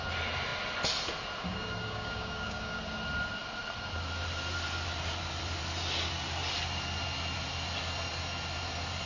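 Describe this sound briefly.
Acctek AKM1325C automatic-tool-change CNC router running: a steady motor whine over a low hum that cuts in and out as the axes move. There are two sharp clicks.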